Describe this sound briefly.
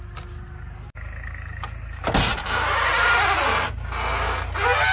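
A key and door lock on a JCB 3DX backhoe loader's cab door: two sharp clicks.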